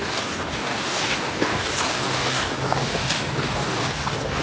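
Shallow river water splashing and sloshing as a fishing net is dragged through it by a wading person, with a few louder splashes along the way.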